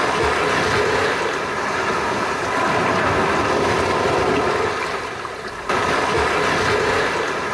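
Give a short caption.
JBL Pulse 5 Bluetooth speaker playing its built-in ambient sounds.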